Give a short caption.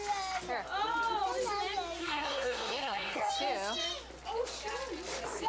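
Several young children's voices talking and exclaiming over one another, without a break, as an excited crowd of kids.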